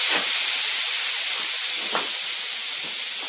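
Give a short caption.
A few quick squirts of a trigger spray bottle.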